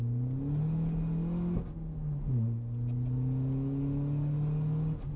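Seat Ibiza 6L's tuned 1.9 TDI PD four-cylinder turbodiesel, heard from inside the cabin, pulling hard under acceleration. The engine note climbs, drops at a gear change about one and a half seconds in, climbs again through the next gear and drops once more near the end.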